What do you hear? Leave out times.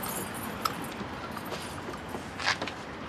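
Pressure-washer hose and its metal fittings being coiled and handled, giving scattered clicks and rattles. A faint low hum sits underneath.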